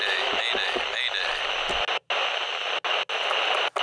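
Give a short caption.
Radio static on a helmet comlink.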